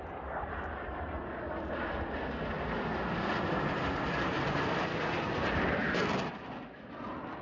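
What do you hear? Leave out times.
Low pass of Patrouille Suisse Northrop F-5E Tiger II jets, their twin J85 turbojets rising to a loud roar that falls in pitch as they pass.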